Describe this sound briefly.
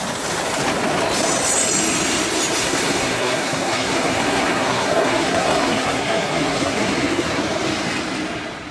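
A train of a K class steam locomotive and Tait carriages passing close by.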